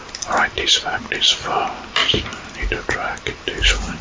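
A man whispering in short breathy phrases, with small sharp clicks between them.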